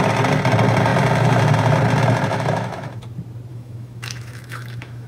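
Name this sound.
whirring, kettle pour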